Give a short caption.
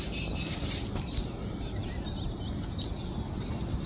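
Small birds chirping.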